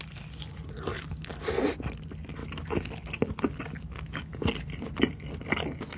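Close-miked chewing of sauce-coated fried chicken: irregular crunches and crackles of the fried coating being bitten and chewed.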